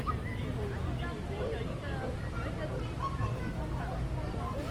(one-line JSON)
{"title": "臺南公園, East Dist., Tainan City - Children's play area", "date": "2017-02-18 16:30:00", "description": "in the Park, Children's play areas, The old man\nZoom H2n MS+XY", "latitude": "23.00", "longitude": "120.21", "altitude": "21", "timezone": "Asia/Taipei"}